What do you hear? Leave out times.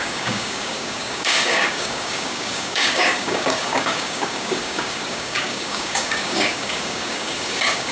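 Butter knife cutting banana and tapping against a cutting board.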